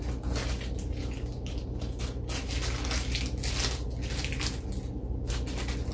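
Packaging being handled and opened: faint, irregular rustling and crinkling, over a steady low hum.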